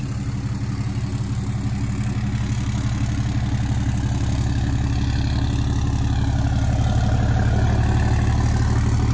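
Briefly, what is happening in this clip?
2018 Ram 2500's 6.7-litre Cummins turbo diesel running as the truck moves about, growing steadily louder.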